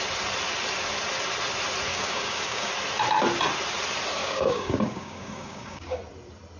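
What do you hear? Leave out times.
Vegetables sizzling in a hot frying pan, a steady hiss.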